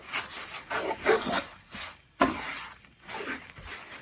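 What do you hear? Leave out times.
Wooden spatula stirring and scraping thick, sticky peanut brittle mixture around a non-stick pan, in irregular strokes. The caramelised sugar and peanuts are nearly done.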